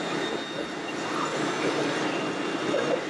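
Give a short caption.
Steady festival background hubbub mixed with a thin, steady high whine from the electric motors of radio-controlled model trucks and construction machines.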